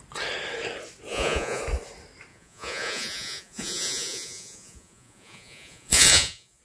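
David Brown 25D tractor's starter motor being bench-tested, giving a few short hissing whirs in fits and starts from a bad contact at its connection, then one louder, sharp burst about five and a half seconds in.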